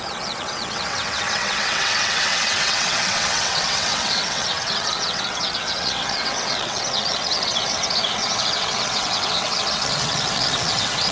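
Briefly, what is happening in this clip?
Outdoor airport ambience: a steady low rumble under dense, high, rapid chirping.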